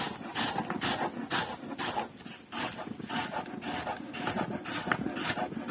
Sound effects > Other
Dicing Apples
Quickly dicing apple on a chopping board Tbh it also sounds like wild scraping...
chop, vegetable, slice, kitchen, slicing, apple, chopping, dicing, scrape, cut, knife, cutting